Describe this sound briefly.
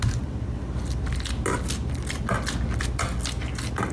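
Hands pressing and patting raw minced beef flat into a metal loaf pan: soft squishing pats with scattered small clicks, over a low steady hum.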